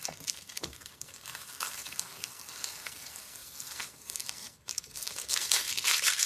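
Peeled-off tape being crumpled and crinkled by hand, a crackling rustle that grows loudest near the end.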